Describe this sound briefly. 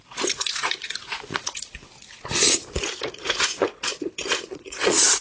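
Close-miked wet eating sounds: a saucy, spicy, stringy dish slurped in from chopsticks and chewed, with many small wet smacks and clicks.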